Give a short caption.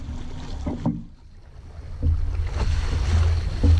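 Wind buffeting a boom-mounted camera's microphone as a small sailing dinghy moves under way, with water washing along the hull.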